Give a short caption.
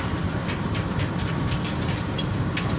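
Sotetsu 12000 series electric train rolling slowly into the platform with a steady low rumble.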